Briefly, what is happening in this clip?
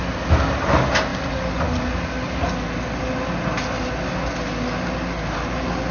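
Kobelco hydraulic excavator's diesel engine running steadily while its bucket drops sand and stones into a dump truck's bed, with irregular clattering knocks now and then.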